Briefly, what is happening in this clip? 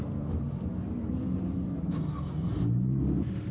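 Subaru Impreza WRX (GDA) turbocharged flat-four idling steadily, heard from inside the cabin.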